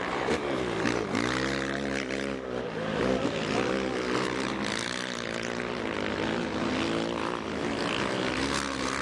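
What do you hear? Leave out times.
Racing ATV engines revving hard and running at high speed, their pitch rising and falling as the quads pass and change throttle, with several engines heard at once.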